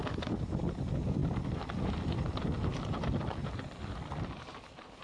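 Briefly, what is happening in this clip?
Mountain bike riding downhill over rocky ground: wind buffeting the microphone, with the tyres crunching and the bike rattling and clicking over stones.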